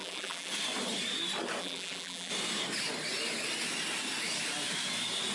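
Radio-controlled monster trucks racing on a concrete floor: a steady high motor whine with tyre noise, and a few sharp knocks as trucks land from ramp jumps.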